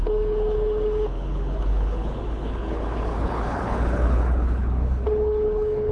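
Telephone ringback tone from a phone on speaker: a steady tone about a second long, twice, about four seconds apart, the outgoing call ringing and not yet answered. A low street-traffic rumble runs underneath.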